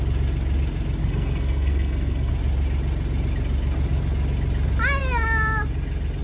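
Boat's diesel engine running steadily, a low drone heard inside the cabin. About four and a half seconds in, a child's short high-pitched squeal rises and falls over it.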